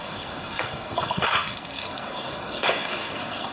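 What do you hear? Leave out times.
A few separate sharp metallic clicks and knocks from a ratchet and socket working on a lawn mower engine.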